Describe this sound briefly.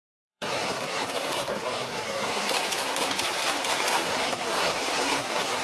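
Ocean surf.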